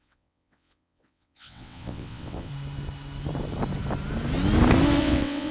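A multirotor drone's electric motors and propellers start suddenly about one and a half seconds in with a steady whine. About three seconds later the pitch rises as the throttle goes up for lift-off, then holds steady.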